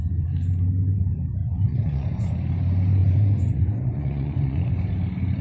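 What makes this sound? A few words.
rumble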